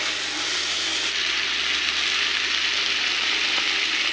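Hilsa fish with onion and tomato sizzling steadily in hot oil in a kadai as it fries down into a bhuna; cuts off suddenly near the end.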